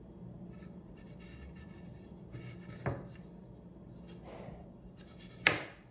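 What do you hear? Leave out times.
Pieces of plywood handled on a workbench.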